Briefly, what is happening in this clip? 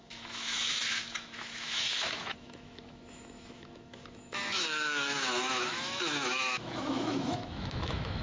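Leather-working tool sounds: a knife scraping and cutting on leather with scattered light taps, broken by several louder bursts of noise.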